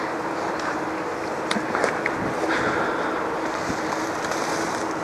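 Steady wind noise on the camera microphone, with a few faint clicks.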